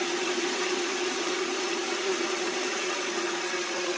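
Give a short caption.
Electric meat grinder's motor running with a steady hum while it grinds boiled liver and fried onion pushed down its feed tube.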